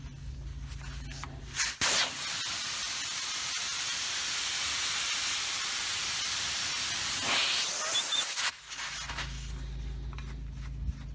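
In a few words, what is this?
tyre valve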